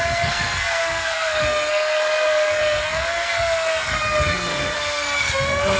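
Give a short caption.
Handheld electric trim router running at high speed and cutting along the edge of a PVC laminate sheet: a steady high whine whose pitch sags and recovers several times as the bit cuts.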